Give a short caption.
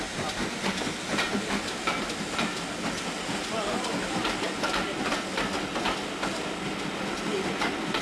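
Great Western steam tank locomotive working a train, its exhaust chuffing in a steady regular beat.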